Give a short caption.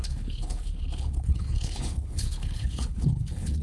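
Nissan Patrol's diesel engine running at low revs, heard from inside the cab, with scattered knocks and rattles as the 4x4 crawls down a rough slope.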